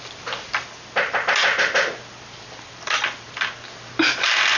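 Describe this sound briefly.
Hard plastic ride-on toy car clattering and rolling on a wooden floor as a toddler scoots it with her feet: scattered clicks and knocks.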